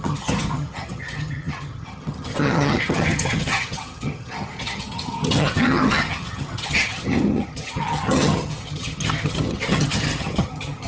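Shiba Inu puppies playing together, giving short barks and yips, loudest about two, five and eight seconds in.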